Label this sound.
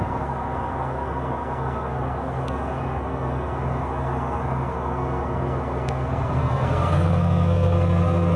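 crane engine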